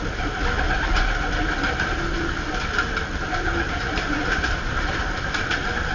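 Domestic pigeons feeding and flying in a loft: scattered sharp clicks of beaks pecking grain at a feeder and flutters of wings, over a steady hum.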